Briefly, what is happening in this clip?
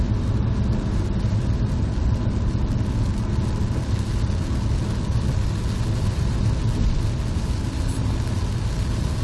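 Car cabin road noise at motorway speed on a wet road: a steady low rumble of tyres and engine heard from inside the car.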